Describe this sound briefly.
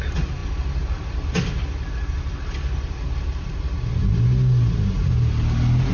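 Car engine heard from inside the cabin, a steady low rumble at idle.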